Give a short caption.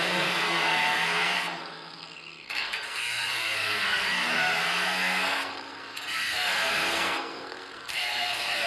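Cordless angle grinder working against the steel lid of a metal drum.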